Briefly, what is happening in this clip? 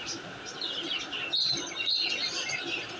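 A group of budgerigars chattering: many short high chirps overlapping one another almost without a break.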